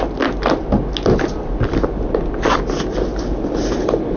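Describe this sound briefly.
A bag being searched by hand: faint, irregular rustles and small clicks.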